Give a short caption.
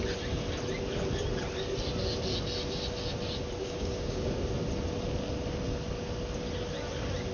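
Outdoor bush ambience at a waterhole: small birds giving short, high chirps.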